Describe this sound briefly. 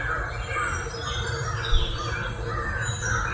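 Birds calling outdoors in a steady run of short repeated notes, over a low steady background rumble.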